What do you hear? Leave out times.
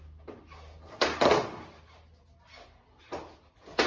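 Skateboard tail popped against a wooden floor, with the board's wheels knocking back down.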